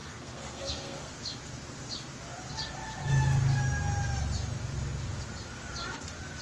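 Bird calls: short high chirps repeating about twice a second, and one long held call lasting a few seconds near the middle. A low hum, loudest around the middle, sounds under the long call.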